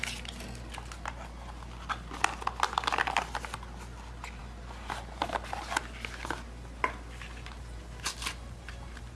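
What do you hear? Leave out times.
Thin white cardboard smartphone box and its inner tray and sleeve handled by hand: scattered clicks, taps and scraping of card on card.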